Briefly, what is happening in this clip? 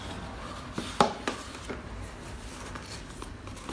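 Unboxing sounds: a black cardboard box handled, its lid slid off and box parts knocking on the table.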